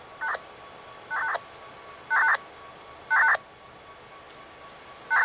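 Five touch-tone (DTMF) dialing beeps over a railroad two-way radio, about one a second, with the last one after a two-second gap.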